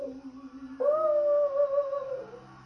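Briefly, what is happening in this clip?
Dachshund howling along to singing from a television.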